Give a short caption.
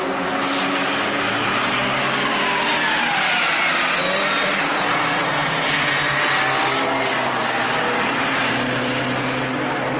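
Several race car engines running on the circuit at once, their pitch rising and falling as the cars accelerate and pass by.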